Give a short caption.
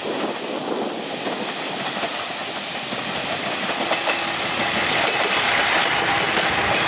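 JR Shikoku 2000 series tilting diesel multiple unit, six cars, passing by: diesel engines running and wheels clicking over the rails.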